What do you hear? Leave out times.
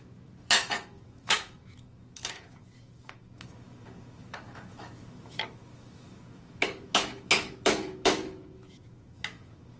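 Claw hammer tapping a plywood workpiece in several quick runs of sharp knocks. Later comes quieter handling, with a few isolated clicks as side cutters work at the part.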